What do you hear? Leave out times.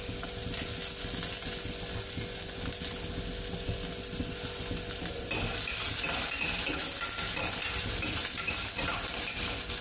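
Chopped onion frying in hot oil in a stainless steel kadai, sizzling steadily, with a metal ladle scraping and clinking against the pan as it is stirred.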